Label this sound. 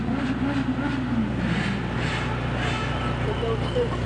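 car engine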